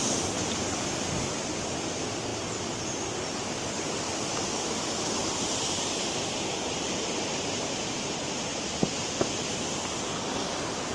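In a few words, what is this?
weir water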